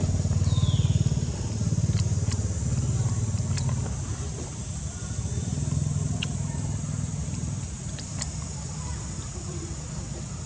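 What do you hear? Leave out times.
Outdoor ambience under a steady high-pitched insect drone, with a few faint clicks.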